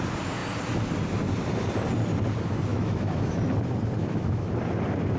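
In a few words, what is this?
traffic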